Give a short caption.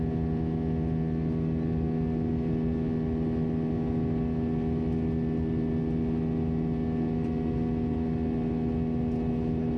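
Cabin noise of an Airbus A320-232 in its climb after takeoff, heard from a seat beside the wing. Its IAE V2500 turbofan engines make a loud, steady drone with several steady hums over a rush of air.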